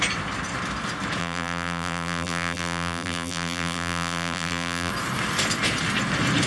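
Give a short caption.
Narrow-gauge field railway train running, heard from aboard a passenger coach.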